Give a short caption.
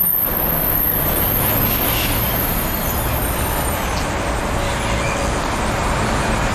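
Steady city road traffic: cars and buses running past, a continuous low rumble.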